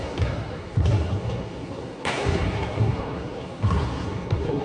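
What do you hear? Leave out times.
Badminton rally.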